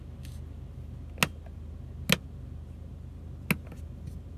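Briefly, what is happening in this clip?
A handful of sharp, separate plastic clicks from the fold-down clothes hook in the headliner being pulled down and snapping back, over a steady low hum in the car cabin.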